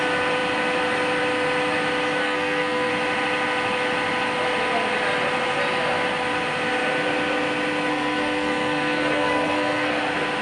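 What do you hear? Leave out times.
Amutio Cazeneuve HB725 lathe running with its empty chuck spinning: a steady machine hum with several steady whining tones from the drive, holding an even speed.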